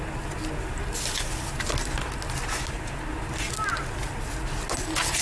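Paperback picture-book pages being handled and turned, giving a few short paper clicks and rustles over a faint steady background.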